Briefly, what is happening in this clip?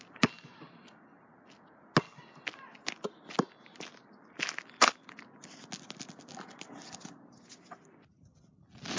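A basketball bouncing on an outdoor asphalt court.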